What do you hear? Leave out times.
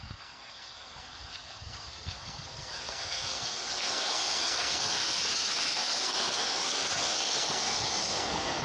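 Peppercorn A1 steam locomotive Tornado and its train passing at speed.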